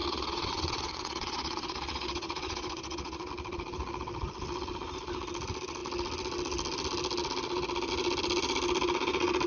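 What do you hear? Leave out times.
Homemade plastic-bottle 'exhaust' on a ridden bicycle, with bottle caps inside it, rattling in a steady fast buzz meant to imitate a Royal Enfield Bullet's exhaust; the maker calls it strong and Bullet-like.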